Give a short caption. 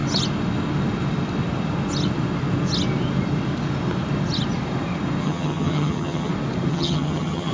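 Small birds chirping in short repeated calls over a steady low rumble.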